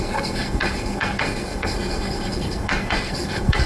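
Chalk writing on a chalkboard: a string of faint, short taps and scratches at irregular intervals as letters are chalked on.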